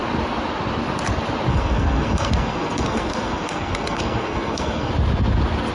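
Scattered small sharp clicks of a screwdriver working the wheel screw on an RC rock crawler's plastic wheel hub, with two low handling knocks, the louder one about five seconds in, over a steady hiss.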